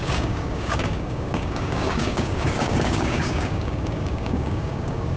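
Hollow plastic ball-pit balls clattering and tapping against each other as a toddler tosses and handles them: a run of light, quick clicks over about three seconds, then quieter.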